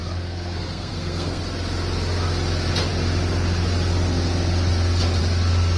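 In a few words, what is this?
water cannon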